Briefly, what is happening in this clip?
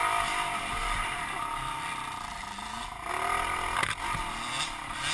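Small pit bike engine running under the rider, revving up and down as it is ridden along a dirt trail, with the clatter of the bike over rough ground.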